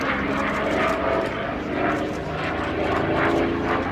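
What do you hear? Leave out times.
Radio-controlled model aircraft motors and propellers whirring, several tones rising and falling in pitch as the throttle changes.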